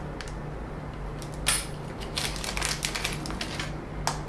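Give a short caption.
Hands handling small 3D-printer parts and plastic packaging: irregular clicks, taps and crinkles, busier in a few short spells.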